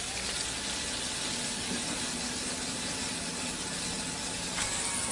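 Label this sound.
machine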